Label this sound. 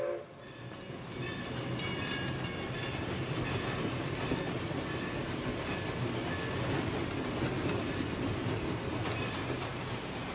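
steam locomotive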